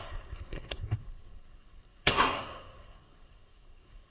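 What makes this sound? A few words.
rifle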